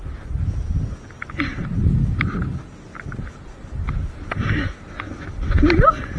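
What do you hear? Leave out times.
Footsteps crunching through snow, with bumps and rustling from handling a plastic sled, picked up close on a body-worn action camera's microphone.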